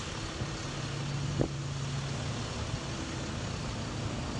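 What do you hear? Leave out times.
Ford F750 bucket truck running as its Versalift VN50 boom is raised and swung.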